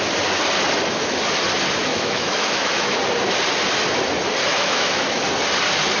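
Freight cars of a CSX manifest train rolling past close by: a steady wheel-on-rail rumble with a clatter that swells about once a second as the wheels go by. A single high tone that rises, holds and bends comes in near the end.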